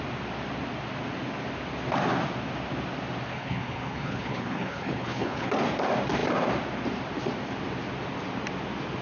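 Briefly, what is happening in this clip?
Sparring sticks striking during stick-fighting sparring.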